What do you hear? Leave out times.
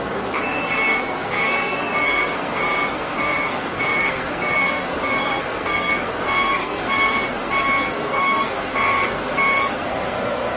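Wheel loader with forklift tines running its diesel engine while moving a shipping container.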